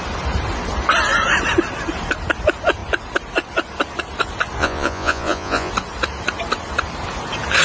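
A dog barking over and over in quick short barks, about three or four a second, starting about one and a half seconds in, over a low steady rumble.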